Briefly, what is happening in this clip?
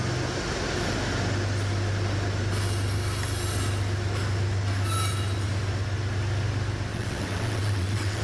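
A passenger train moving on the rails.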